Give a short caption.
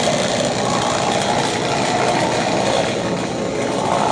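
HO-scale Bowser 4-8-2 model steam locomotive running on the track, its motor and gearing whirring and rattling.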